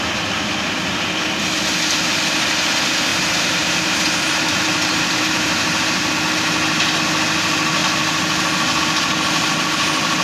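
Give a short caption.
Trailer-mounted leaf vacuum loader running steadily: a constant engine and fan drone with a steady whine over it.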